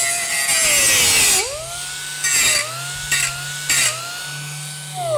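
Chief 4.5-inch pneumatic angle grinder grinding steel: a loud grinding rasp over the motor's whine, the pitch sagging under load. About one and a half seconds in it lifts off and free-spins with a steady whine, briefly scraping the metal three times. Near the end the air is shut off and the whine falls away as the disc spins down.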